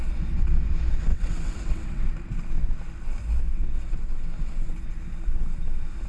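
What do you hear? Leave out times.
Wind rumbling on the microphone of a pole-mounted action camera as a snowboard slides down a groomed slope, with the board scraping over the snow.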